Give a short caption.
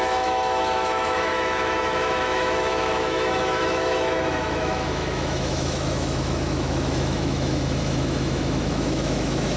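Approaching GE ES44AC diesel locomotives with a steady low engine drone.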